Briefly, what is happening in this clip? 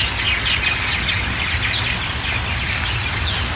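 A flock of purple martins chirping and chattering in several bouts of rapid calls, over a steady low background hiss.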